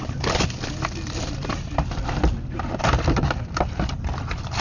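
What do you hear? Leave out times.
A hockey card box and its packs being opened by hand: a dense, irregular run of crinkling, tearing and scraping packaging noises.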